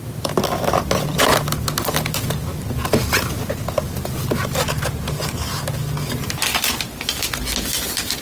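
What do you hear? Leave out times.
Cardboard tea box being handled and opened.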